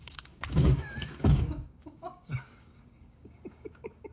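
A raw egg smacked and cracked on a person's head: two loud thuds about a second in, with a short squeal between them. Quick pulsing laughter follows near the end.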